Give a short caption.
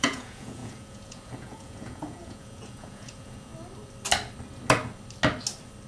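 Wooden spoon knocking against a frying pan while pasta in sauce is stirred.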